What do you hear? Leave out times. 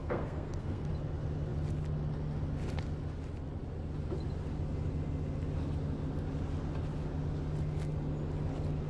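A large engine running steadily, a low even hum, with a few faint knocks.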